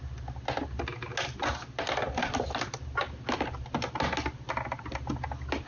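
Sizzix Big Shot die-cutting machine being hand-cranked, the acrylic cutting pads and steel framelit dies passing between its rollers with a run of irregular sharp clicks and cracks, over a faint steady low hum.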